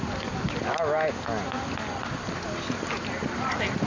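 A horse's hooves beating on the arena's sand footing at a canter, a series of sharp, fairly regular beats.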